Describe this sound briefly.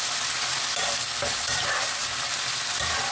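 Chicken pieces sizzling in a frying pan, with a steady hiss of frying under frequent taps and scrapes of a spatula stirring them against the pan.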